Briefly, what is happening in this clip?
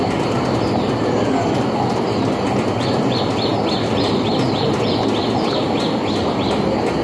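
Steady outdoor background hiss.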